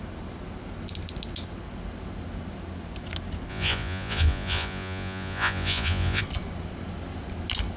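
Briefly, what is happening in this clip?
Keystrokes on a Ducky One 3 Mini 60% mechanical keyboard, a side-by-side sound test of two tactile switches: a Cherry MX Clear and a Pulsar Black Hole.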